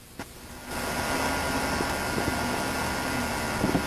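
A single click, then about a second in a loud, steady motor-like whirring noise starts abruptly and runs on evenly.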